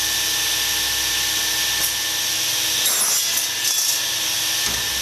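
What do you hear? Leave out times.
Electric power tool running steadily, a hum of several steady tones over a hiss.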